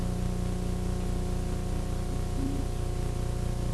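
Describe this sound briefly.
Steady tape hiss with a low electrical hum from a VHS recording copied through several generations; no other sound stands out.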